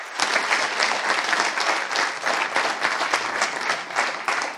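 Audience applauding: many people clapping at once, growing louder about half a second in and then staying steady.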